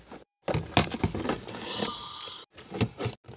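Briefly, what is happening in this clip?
Close rubbing and rustling against a phone's microphone with several knocks: handling noise as the phone is moved with its lens covered.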